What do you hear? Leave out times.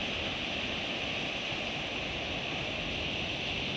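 Sea surf washing over a rocky coral reef shore: a steady rush of water that grows gradually louder, with a steady high hiss over it.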